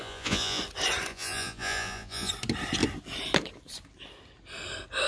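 A person panting and breathing hard in quick, noisy breaths, with a few sharp knocks in between.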